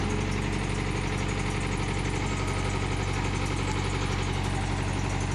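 Diesel engine of a Hitachi UH035 mini excavator running steadily while the machine works its boom and tracks to climb onto a truck bed.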